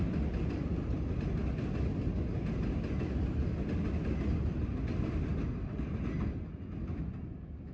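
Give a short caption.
New York City Subway 7 train of R188 cars running along the elevated Flushing Line, wheels clacking over the rail joints.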